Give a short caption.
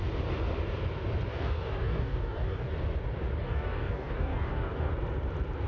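Boeing 737-800's CFM56-7B turbofans at takeoff thrust.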